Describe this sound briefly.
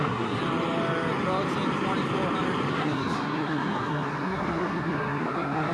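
The gas burner of a small firebrick forge running steadily at 10 psi gas pressure, a loud, even noise of gas and flame that does not change, within minutes of being lit.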